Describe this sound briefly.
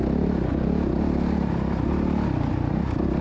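Off-road vehicle engine running continuously while being driven, its pitch rising and falling over and over with the throttle.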